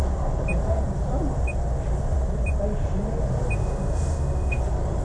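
Car engine idling, heard inside the cabin as a steady low rumble, with the turn-signal indicator ticking about once a second while the car waits to pull into traffic.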